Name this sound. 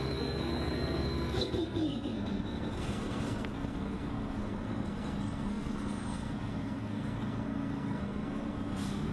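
bus engine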